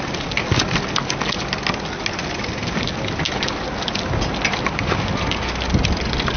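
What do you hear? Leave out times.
Wind and tyre noise from a bicycle ride on a town street.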